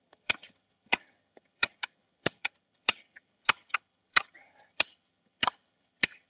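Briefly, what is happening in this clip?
Cold Steel Jimislash Competition Chopper, a large chopping knife, striking a post oak branch laid on a stump.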